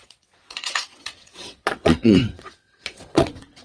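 Small metal clinks and knocks of bolts and tools being handled against a scooter's transmission cover as it is fitted, with one sharper knock near the end.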